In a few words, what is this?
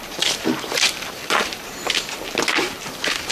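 footsteps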